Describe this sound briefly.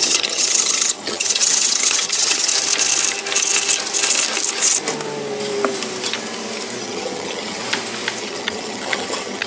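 A hand scuffing the bare sheet-metal body of a scale model with an abrasive, preparing it for paint. This is a hissing scrape, repeated in strokes with short gaps.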